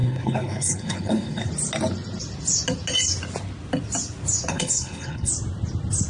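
A metal spoon stirring and tossing a plum and herb salad in a glass bowl, with sharp clinks against the glass now and then over soft, repeated swishing of the wet fruit and herbs.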